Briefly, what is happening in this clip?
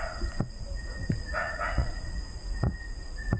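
Dogs barking in repeated bouts of several barks each, over a steady high-pitched drone and a faint high tone that comes and goes.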